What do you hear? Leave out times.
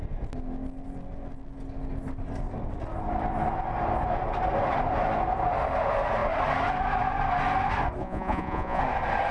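Toyota 86's stock 2.0-litre flat-four engine revving up and down with tyres squealing through drifts, heard from inside the cabin.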